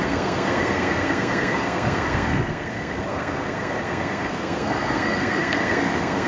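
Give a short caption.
Taipei Metro C381 electric train approaching slowly over points and curved elevated track, its wheels and running gear rumbling steadily, with a thin high whine that comes and goes.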